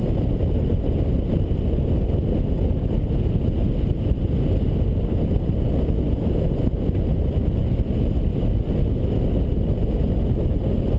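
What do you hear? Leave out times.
Steady rush of wind over the microphone as a weight-shift microlight trike glides with its engine shut off and the propeller stopped.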